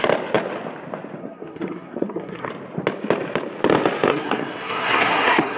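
Fireworks and firecrackers going off all around: irregular sharp bangs and pops, with a dense run of bangs about three and a half seconds in.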